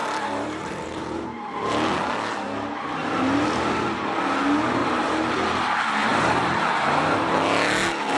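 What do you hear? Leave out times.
A car doing donuts.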